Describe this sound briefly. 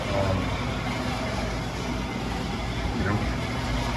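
Steady low hum of a running room appliance.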